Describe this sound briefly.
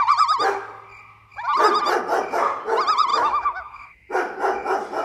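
An animal calling: a series of high, wavering cries in several bursts.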